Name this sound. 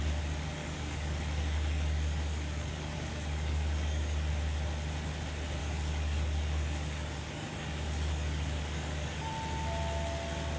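diesel train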